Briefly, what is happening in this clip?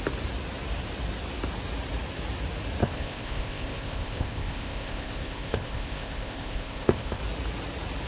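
Heavy rain falling steadily, a dense even hiss.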